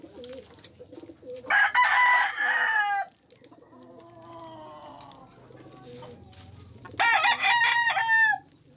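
Rooster crowing twice, about five seconds apart, each crow about a second and a half long and trailing off in a falling note.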